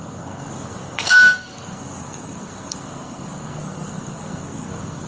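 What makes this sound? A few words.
steel target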